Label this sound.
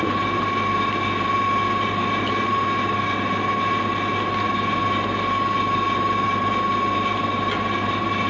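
machine hum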